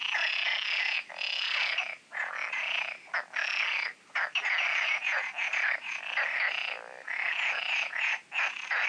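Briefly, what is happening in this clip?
Many frogs croaking together in a dense chorus of overlapping calls, with a few brief lulls.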